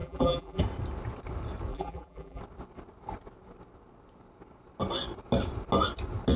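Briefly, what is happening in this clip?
Cutlery clinking and scraping against a plate while food is eaten quickly from it, in irregular runs of sharp clicks broken by a couple of short pauses.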